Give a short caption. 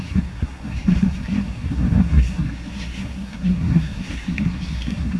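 Water sloshing and lapping against an inflatable float tube as it moves across the lake.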